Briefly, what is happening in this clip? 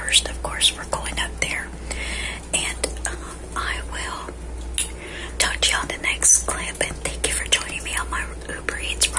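A woman whispering close to the microphone in soft, unpitched breathy strokes, over a steady low hum.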